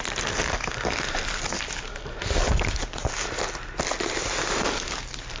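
Clear plastic shrink wrap being torn off a vinyl record box set and crinkled in the hands: irregular crackling with a few sharper snaps, the loudest about two and a half and four and a half seconds in.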